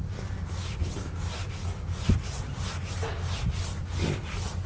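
Blackboard being wiped with an eraser: rhythmic back-and-forth rubbing strokes, about three or four a second, with a single knock about two seconds in.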